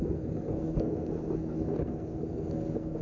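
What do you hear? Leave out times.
Small outboard motor running steadily at speed, pushing an aluminium boat, with wind buffeting the microphone.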